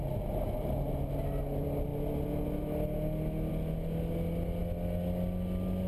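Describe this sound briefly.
Cabin sound of a 1986 Porsche 944 at track speed.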